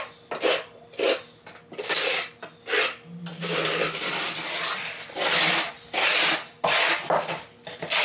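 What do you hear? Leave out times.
Trowel scraping mortar across a plywood subfloor in repeated short, uneven strokes as the mortar is spread and pressed flat with the trowel's flat side.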